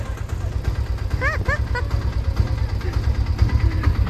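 Auto-rickshaw engine idling close by: a steady low, rapid chugging. A few short high-pitched calls come about one and a half seconds in.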